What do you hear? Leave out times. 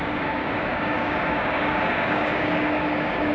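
Passenger train running, heard from inside the coach: the wheels clicking over rail joints with a steady rumble.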